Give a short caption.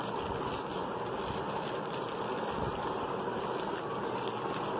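Crinkling and rustling of a clear plastic watch sleeve and cardboard gift boxes being handled and opened, many small crackles over a steady background noise.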